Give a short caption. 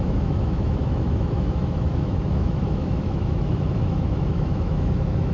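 Cessna 182 Skylane's piston engine and propeller droning steadily inside the cabin on final approach.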